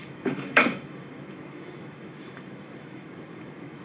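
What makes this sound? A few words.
soap cutter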